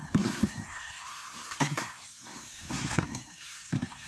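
Handling noise from a wire-mesh mouse cage and its fittings: scattered clicks and knocks, with the loudest knock near the end.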